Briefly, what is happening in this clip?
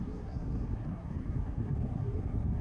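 Low, uneven rumbling noise of air buffeting the microphone, with three brief high trills.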